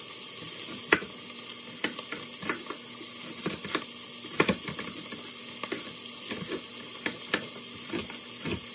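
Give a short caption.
Beef cubes searing in hot fat in an enameled cast-iron Dutch oven: a steady sizzle with frequent small pops and crackles.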